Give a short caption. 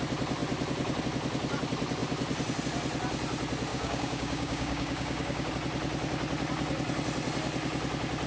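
A sawmill's engine running steadily at one speed with a fast, even beat.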